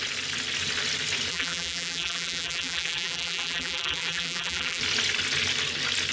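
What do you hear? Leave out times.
Oil sizzling steadily as pieces of food deep-fry in a pot of hot oil.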